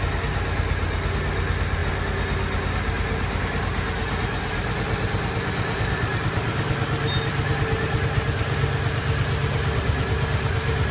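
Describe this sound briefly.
Triumph America motorcycle's air-cooled parallel-twin engine idling steadily, with no revving.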